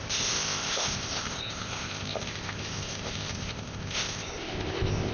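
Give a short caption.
Outdoor ambience.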